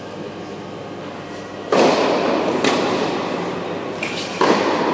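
Tennis ball struck hard by rackets during a rally, two loud hits about two and a half seconds apart, each ringing out in the echo of a large indoor hall, with lighter taps between.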